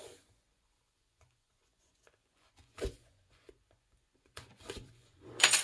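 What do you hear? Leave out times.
Cardboard phone box being worked open by hand on a wooden table: scattered rubbing and scraping.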